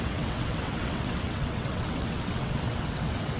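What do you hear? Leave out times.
Steady din of fire apparatus running at a building fire, with hose streams of water falling on the building. Voices murmur in the background.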